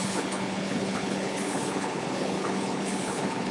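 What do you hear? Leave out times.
Rotary premade-pouch powder packing machine running.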